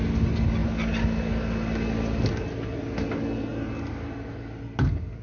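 A steady low hum with a few light clicks and knocks, then a single sharp thump of a door shutting about four and a half seconds in, after which the hum drops away.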